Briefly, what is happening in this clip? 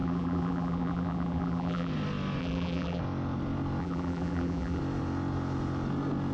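Single-cylinder Mercury 6 hp four-stroke outboard running steadily at low, break-in throttle, pushing an inflatable catamaran through chop.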